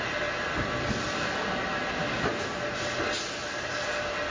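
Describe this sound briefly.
Forge-shop machinery running at an electric screw press: a loud steady drone holding several steady tones.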